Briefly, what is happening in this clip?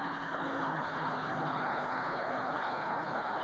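Heavy modified pulling tractor under full load on the sled.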